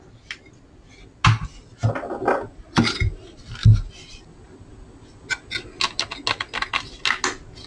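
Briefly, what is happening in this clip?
Scattered clicks and light knocks of the opened Ridgid Gen5 drill's plastic housing and parts being handled.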